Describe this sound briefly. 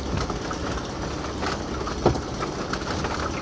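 A lobster pot being hauled aboard a small open fishing boat, over a steady low running hum.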